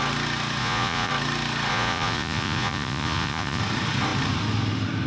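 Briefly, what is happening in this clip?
Gas-engine Briggs & Stratton pressure washer running with its pump making full pressure on freshly replaced check valves, a hiss of water spraying from the wand over the engine.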